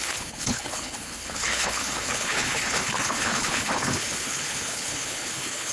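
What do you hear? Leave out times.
A couple of sharp knocks as a folding camping wagon is loaded.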